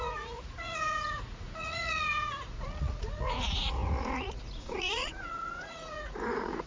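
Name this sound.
kitten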